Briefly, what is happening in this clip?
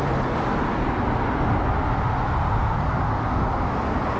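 Road traffic on a city street: a vehicle passing.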